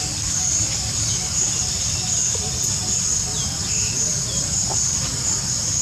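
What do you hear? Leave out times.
Insects chirring in a steady, high, pulsing drone, over a constant low rumble.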